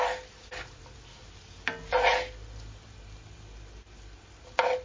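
Wooden spoon stirring browned ground beef in a skillet: three scraping strokes against the pan, about two seconds apart, with a sharp click before the second, over a faint sizzle.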